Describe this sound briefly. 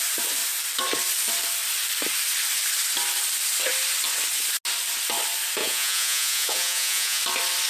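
Sliced chicken breast frying in a hot metal wok with onion, chili and garlic, stirred with a metal spatula.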